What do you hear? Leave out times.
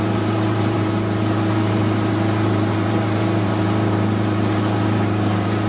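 Tow boat's engine running at a steady towing speed: a constant, even drone over water and hull noise.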